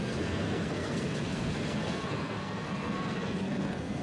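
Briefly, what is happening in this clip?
Freight train of boxcars and autorack cars rolling past close by: the steady, continuous rumble and rattle of steel wheels running over the rails.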